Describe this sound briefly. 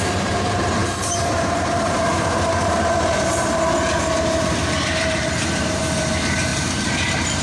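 Union Pacific freight train rolling past. Its wheels squeal steadily and click over the rail joints above the rumble of the diesel locomotives.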